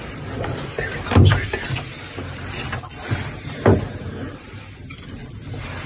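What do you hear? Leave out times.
A few short, sharp knocks and creaks.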